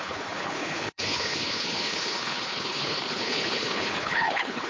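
Steady rush of sea waves washing on the shore. The sound breaks off for an instant about a second in, and a short high chirp comes near the end.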